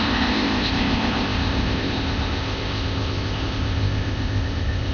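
A large engine idling steadily, a continuous low hum.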